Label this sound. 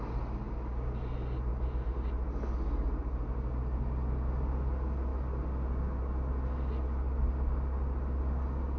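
car interior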